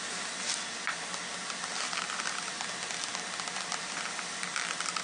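Coffee being spat onto a paper journal page: faint, scattered pattering of droplets landing on paper, with one sharp click about half a second in.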